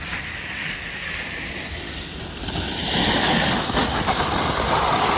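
Wind buffeting the microphone: a steady low rumble under a rushing hiss that grows louder about two and a half seconds in.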